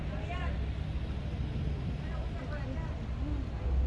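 A crowd of people talking outdoors, several voices overlapping, over a steady low rumble.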